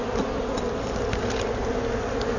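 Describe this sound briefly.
Steady buzzing hum of a disturbed honeybee colony swarming around its opened nest in a hollow pine trunk, with scattered faint clicks and scrapes of a hand tool working in the cavity.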